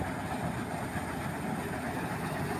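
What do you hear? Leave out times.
Compact paddy combine harvester running as it cuts ripe rice: a steady, dense mechanical din that grows gradually louder as the machine comes closer.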